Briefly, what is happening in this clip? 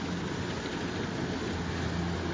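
Kubota DC-105X rice combine harvester working in the crop: its diesel engine and threshing machinery run with a steady, loud drone.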